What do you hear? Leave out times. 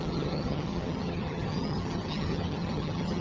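Chao Phraya express boat's engine running steadily underway, a low drone under the rush of water past the hull.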